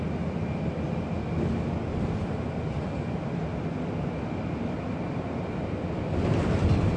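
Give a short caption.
Interior noise of a city transit bus under way, heard from the passenger cabin: a steady low engine and road rumble with a faint high whine.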